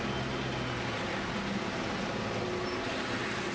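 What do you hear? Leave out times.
Diesel engines of London double-decker buses, Routemasters among them, running and pulling away in dense street traffic, with a steady engine hum.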